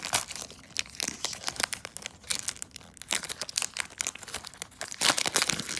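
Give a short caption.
Foil wrapper of a Pokémon XY Breakthrough booster pack being torn open and crinkled by hand: a run of irregular crackles and rips.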